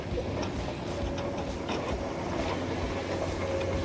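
Small electric motors of a radio-controlled toy excavator whining at shifting pitches, with rattling gear clatter as it digs.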